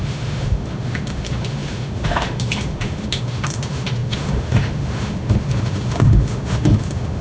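Red glitter slime being handled and stretched, giving soft wet squishes and small sticky clicks, with two louder pops near the end.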